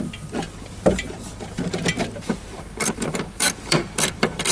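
Small sharp clicks and taps from a battery and its terminal hardware being handled and fitted into a sled's battery tray. A few scattered clicks come first, then from about halfway a quick run of about four clicks a second.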